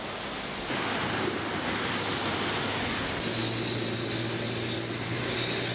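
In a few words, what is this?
engine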